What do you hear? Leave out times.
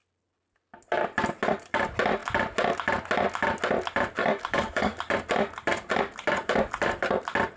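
Homemade cup bell swinging, its clapper clicking against the inside of the disposable cup in quick light taps. The taps come in several bursts.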